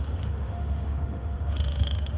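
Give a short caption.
Domestic tabby cat purring steadily while being stroked on the head, a low continuous rumble: the purr of a contented cat.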